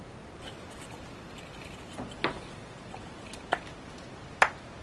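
Handling of wooden lamp parts, the LED-strip-wrapped tube and its turned wooden base, giving three short sharp clicks about a second apart, the last the loudest, over quiet room tone.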